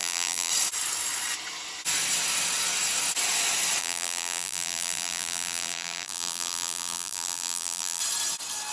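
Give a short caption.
Band sawmill blade cutting through coconut-palm logs: a steady rasping hiss of the blade in the wood.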